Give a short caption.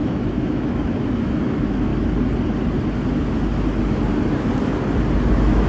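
Motorcycle running along a road.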